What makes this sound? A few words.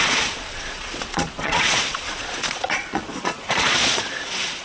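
scythe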